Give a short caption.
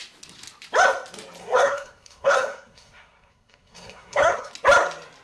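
A dog barking repeatedly during rough play with other dogs.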